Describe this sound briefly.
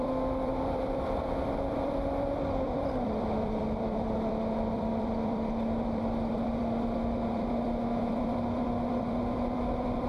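Race car engine heard from inside the stripped cabin under load on track.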